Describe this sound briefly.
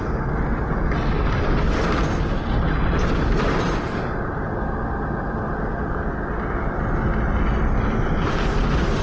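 Inside a Volvo B7RLE single-deck bus on the move: steady engine and road noise with a low drone that fades in and out.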